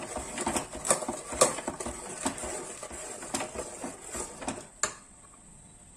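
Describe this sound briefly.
A spoon stirring thick mango pulp in a metal pot, scraping and knocking against the pot's sides and bottom at an uneven pace.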